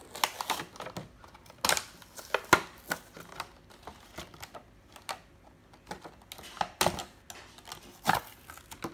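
Clear plastic window packaging of a doll box crackling and snapping as hands flex it and pull it away from the cardboard, in irregular sharp clicks.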